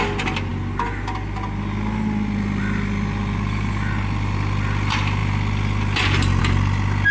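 Hitachi mini excavator's diesel engine running steadily under light hydraulic load as the upper body swings round. A few short sharp clanks come through, the loudest cluster near the end.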